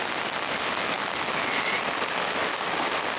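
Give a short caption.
Heavy rain falls in a steady hiss over a flooded street.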